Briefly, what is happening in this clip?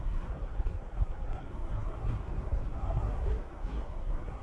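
Steady low rumble of a car driving along a road, with wind buffeting the microphone.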